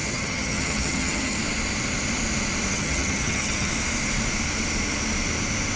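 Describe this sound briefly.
Gravity-feed spray gun hissing steadily as compressed air atomises paint onto a car panel.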